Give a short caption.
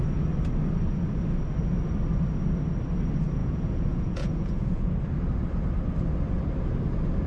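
Scania 590S truck's V8 diesel engine and tyre noise heard from inside the cab: a steady low drone while driving at an even pace.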